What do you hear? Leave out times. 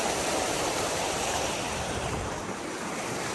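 Rushing mountain stream tumbling over rocks: a steady, full whitewater rush.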